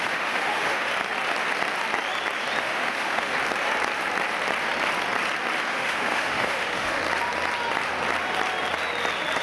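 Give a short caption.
Theatre audience applauding steadily, a dense even clapping that does not let up.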